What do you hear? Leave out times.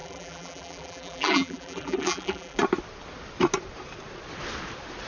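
Metal clinks and clicks of a steel vacuum flask being closed, its stopper and cup-lid screwed on. The knocks come in bunches.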